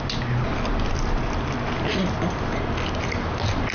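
A bite into a crispy fried chicken drumstick, with one sharp crunch of the coating about a quarter-second in, followed by close-up chewing with small scattered crackles.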